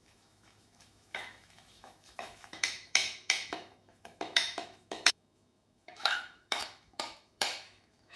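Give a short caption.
Metal spoon clinking and scraping against a glass mixing jug and a bowl as muffin batter is stirred and scraped together by hand.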